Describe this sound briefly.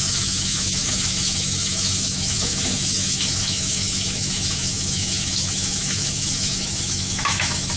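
Butter melting and sizzling in hot oil in a frying pan, a steady crackling hiss.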